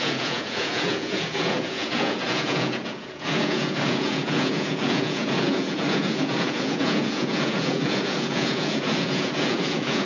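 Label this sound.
wire brush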